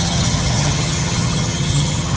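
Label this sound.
lawn tractor engine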